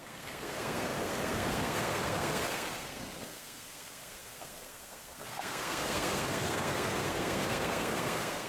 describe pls
mar llafranc close perspective sea waves
perspective, close, waves, sea, mar